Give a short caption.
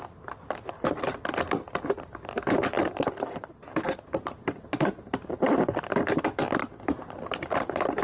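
Plastic action-figure packaging being crinkled, pulled and torn by hand, an irregular run of crackles and clicks.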